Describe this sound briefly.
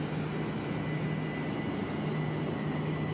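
Southeastern Class 375 Electrostar electric multiple unit pulling away from the platform.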